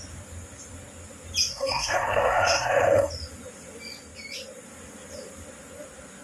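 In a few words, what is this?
rooster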